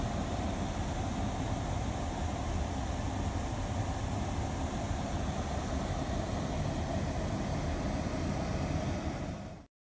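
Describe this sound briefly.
Steady low rumble inside a moving vehicle's cabin, engine, tyres and wind together, while driving through a blizzard.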